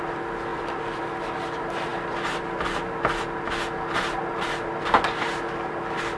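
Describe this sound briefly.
Paper towel rubbed briskly over a freshly dyed leather key chain on a paper-towel pad.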